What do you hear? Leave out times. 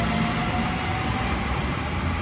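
Sydney Trains Waratah double-deck electric train pulling away, its traction motors giving a slowly rising whine as it gathers speed, over a low rumble of wheels on track that slowly fades as it draws off.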